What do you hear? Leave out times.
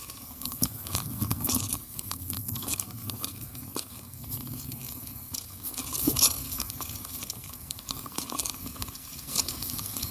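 Mountain bike tyres crunching and crackling over packed snow and slush, a steady gritty noise with scattered small clicks.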